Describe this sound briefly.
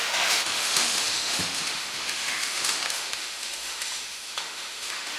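Several people rustling, shuffling and crumpling many sheets of paper on a hard floor.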